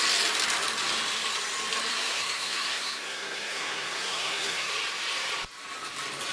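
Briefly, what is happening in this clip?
Märklin HO model locomotive running on the layout's track: a steady whirr and clatter of its electric motor, gears and wheels on the rails, with a faint steady whine.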